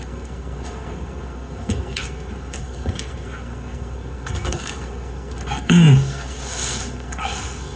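Clinks and knocks of a stainless steel tumbler and its straw lid being handled and set down, a few separate taps spread out. About five and a half seconds in comes a short, loud sound that falls in pitch.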